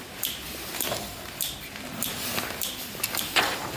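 Children's scissors being opened and snapped shut again and again, giving six faint, sharp clicks at an even pace of about one every half-second.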